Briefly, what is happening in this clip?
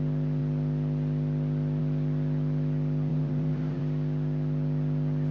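Steady low electrical-sounding hum or buzz that does not change.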